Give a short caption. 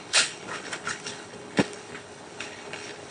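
A child's hockey helmet being adjusted and fastened makes a few sharp clicks.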